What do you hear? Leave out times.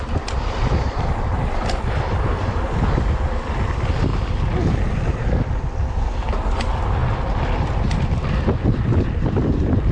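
Wind buffeting the microphone of a mountain bike rider's camera, with tyres rolling on a dirt road.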